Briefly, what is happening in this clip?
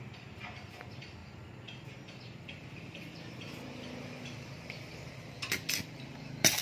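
Steel-rod shelf clinking against square steel-tube legs as it is shifted into place by hand.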